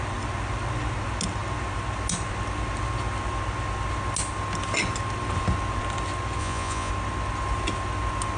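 Steel watchmaker's tweezers clicking and tapping against the small metal parts of a watch movement during reassembly: a few sharp metallic clicks, the two loudest about two and four and a half seconds in, then a few faint taps.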